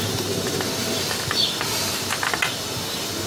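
Oil filler cap on a Kawasaki ZX-6R's engine cover being unscrewed and lifted off by hand: a few light, irregular clicks and taps, the sharpest about two and a half seconds in.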